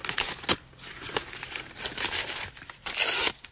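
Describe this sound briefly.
Multi-tool knife blade slicing through material with a tearing, crinkling sound, in several bursts.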